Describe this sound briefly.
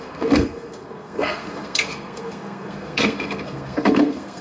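Pliers gripping and working on the brass slip-joint nuts of an old brass two-part waste and trap to loosen them, giving a string of short metal clicks, clanks and knocks.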